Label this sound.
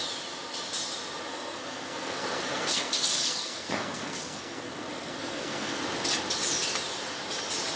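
packing machine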